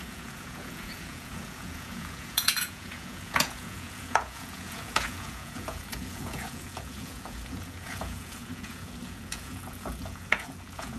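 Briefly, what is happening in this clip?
Wooden spoon stirring and scraping thick, sticky caramelized coconut meat and muscovado sugar in an aluminium pan on the heat, with irregular sharp knocks of the spoon against the pan over a steady low hum.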